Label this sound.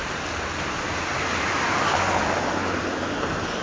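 traffic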